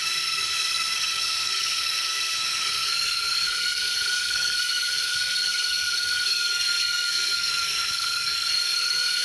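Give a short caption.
Modified Double Horse 9088 Apache coaxial RC helicopter's electric motors spinning up its rotors on the ground: a loud whine with several tones, which the owner likens to spinning turbines.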